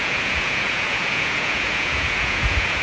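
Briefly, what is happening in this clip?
Steady hiss of room tone picked up by a phone's microphone.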